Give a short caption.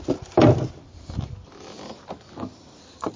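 Clicks and knocks of a hard plastic rack case's front cover being unlatched and lifted off.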